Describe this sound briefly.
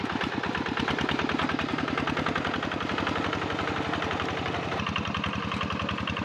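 Kubota RD85 single-cylinder diesel on a walk-behind hand tractor, chugging steadily under load while tilling a flooded rice paddy.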